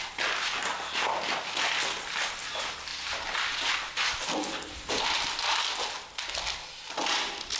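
Hurried footsteps with irregular thuds and rustling from clothing and a jostled handheld camera.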